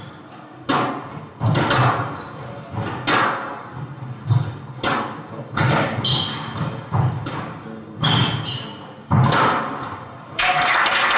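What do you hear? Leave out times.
Squash rally.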